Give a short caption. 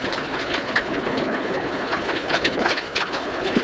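Rally car at speed on a gravel stage, heard inside the cabin: the engine running under load with a steady drone, over a constant rattle of gravel and stones hitting the underbody, with sharp knocks scattered through.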